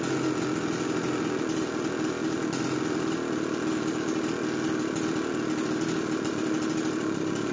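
Petrol 6200 two-stroke chainsaw engine idling steadily at an even pitch, running again after a new piston, ring and cylinder were fitted.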